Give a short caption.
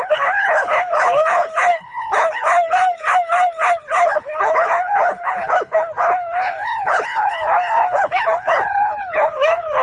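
Two dogs howling together in long, wavering, overlapping howls, with another dog barking and yipping in short sharp bursts all through.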